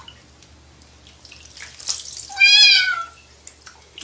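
A domestic cat being bathed meows once, loudly, about two and a half seconds in. Light splashing of water comes just before the meow, and a few small drips and splashes follow.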